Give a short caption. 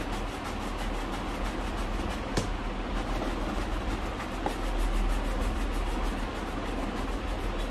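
Steady scrubbing of a brush on a shoe.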